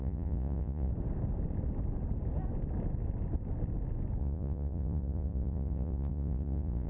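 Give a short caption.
Steady low rumble of wind buffeting the microphone and tyre noise from a velomobile rolling along a paved path.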